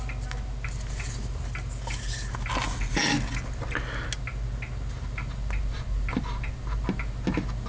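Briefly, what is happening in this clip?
Handling noise from an induction hob's circuit board being shifted on a wooden desk.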